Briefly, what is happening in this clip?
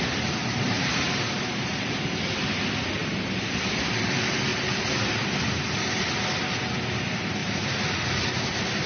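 Dry pet food production line machinery running: a rotating drum and conveyor with their electric motors, making a steady, even machine noise with a faint constant hum.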